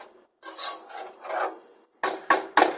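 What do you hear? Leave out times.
A spoon stirring thick meat sauce in a pot.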